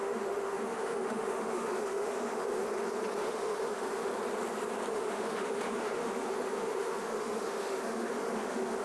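A colony of honeybees buzzing in a steady, even drone over an opened Langstroth hive, with many bees crowding the top bars and combs.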